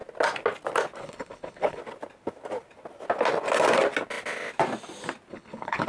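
Funko Pop cardboard box with a clear plastic window being opened by hand: scattered clicks and short rustles of the flaps and packaging, then a louder, longer rustle and scrape about three and a half seconds in as the figure and its plastic insert are pulled out.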